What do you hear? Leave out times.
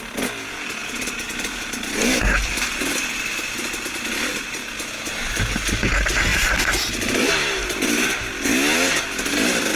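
Off-road dirt bike engine running and revving up and down while being ridden over rough trail, with clattering and heavy thumps from the bumps.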